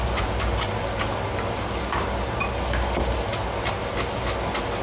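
Chef's knife chopping onion on a plastic cutting board: a run of light quick taps with a few sharper knocks about two and three seconds in, over a steady sizzle of pork sausage frying in a pan.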